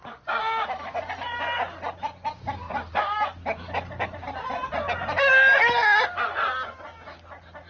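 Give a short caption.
Backyard chickens clucking and calling over and over.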